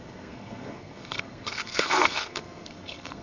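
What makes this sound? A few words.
footsteps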